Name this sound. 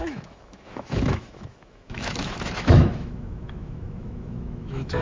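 thud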